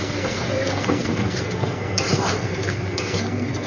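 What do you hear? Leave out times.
Spice paste of onion, garlic and ginger with turmeric and chilli powder sizzling in hot oil in a kadai while a metal spatula stirs and scrapes it, frying the masala down.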